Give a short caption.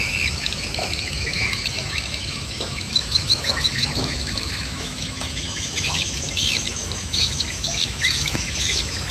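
Small birds chirping and twittering on and off, in quick high calls.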